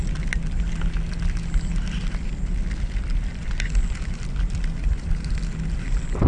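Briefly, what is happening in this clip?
A quieter stretch with a few faint ticks.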